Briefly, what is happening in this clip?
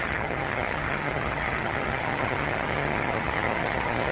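Electric RC plane's brushless motor (NTM Prop Drive 35-30A, 1400kv) spinning a 9x6 propeller, its whine heard under heavy wind rush over the onboard microphone.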